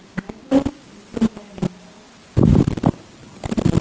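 Handling noise from the recording device being moved: scattered light clicks and knocks, with a louder rustling bump about two and a half seconds in.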